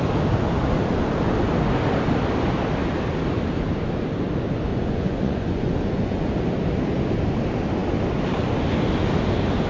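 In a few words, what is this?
ocean surf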